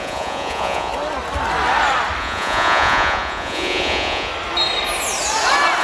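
Basketball shoes squeaking on a hardwood court during live play: many short, sharp squeaks in quick succession over the murmur of an arena crowd.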